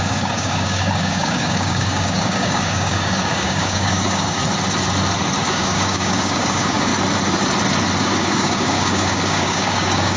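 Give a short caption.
Kubota rice combine harvester's diesel engine running steadily under load while the machine cuts and threshes standing rice, a constant mechanical drone that grows a little louder as it drives closer.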